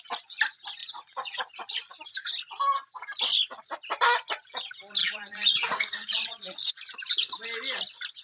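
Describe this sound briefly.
A flock of chickens clucking and calling while they feed, many short calls overlapping.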